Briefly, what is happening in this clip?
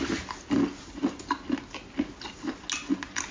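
A mouthful of spicy nuts being chewed.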